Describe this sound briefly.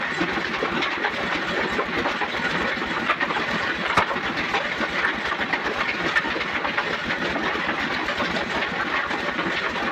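An engine running steadily: a constant, even din with a gritty rattle and scattered faint clicks.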